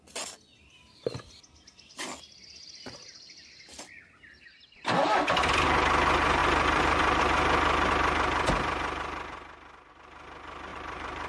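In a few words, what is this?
tractor engine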